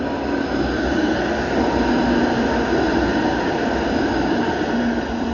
Sound effects > Vehicles
tram rain 02
motor, rain, tram